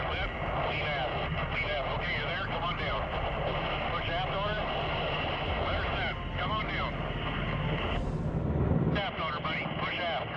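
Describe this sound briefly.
S-64F Air Crane heavy-lift helicopter's twin turbines and rotor droning steadily, heard through the cockpit intercom, with indistinct radio chatter underneath.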